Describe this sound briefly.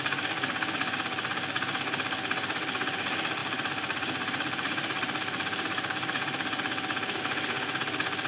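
An 8 mm film projector running with a steady, rapid mechanical clatter.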